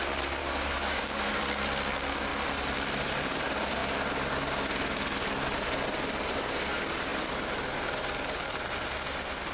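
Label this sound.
helicopter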